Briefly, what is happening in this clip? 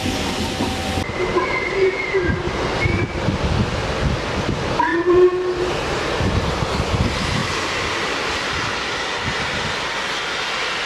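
LMS Black Five steam locomotives letting off a loud, steady rush of steam.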